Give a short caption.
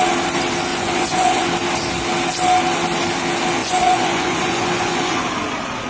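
Small CNC turret lathe drilling a spinning bar: steady machine and cutting noise under a steady spindle hum.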